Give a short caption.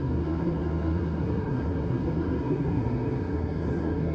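Cabin noise of a Boeing 737-700 in flight, heard from a window seat beside the wing: the CFM56-7B jet engines' steady drone with a hum of several steady tones over a low rumble.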